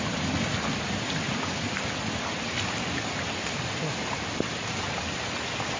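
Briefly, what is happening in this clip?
Steady rain falling on shallow floodwater and grass.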